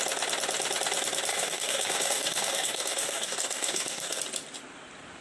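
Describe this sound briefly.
Sewing machine stitching at a rapid, even rate, its needle ticking steadily.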